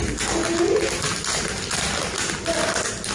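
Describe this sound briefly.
Gold-plated one-gram jewellery being handled: repeated small clicks and taps as the pieces knock together.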